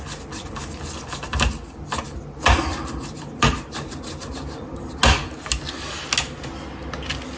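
Wires being handled and fitted into the screw terminal block of an alarm keypad's circuit board: faint rubbing and scraping with several sharp small clicks at irregular spacing, the loudest about five seconds in.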